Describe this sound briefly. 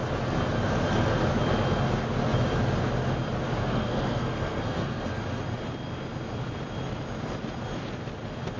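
Tugboat's engines running steadily as a low, continuous drone.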